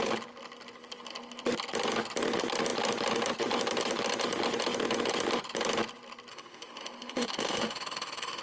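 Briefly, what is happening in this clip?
Commodore VC-1520 four-colour ballpoint pen plotter drawing: its stepper motors buzz in many short bursts as the pen carriage and paper roll move.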